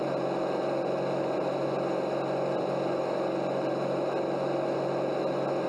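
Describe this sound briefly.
Whine of a 1/12 scale radio-controlled DUKW model's drive motor and gearing, heard close up from on board while it runs across the water.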